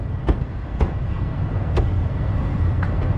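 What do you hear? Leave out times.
Meat cleaver chopping roast duck on a thick wooden chopping block.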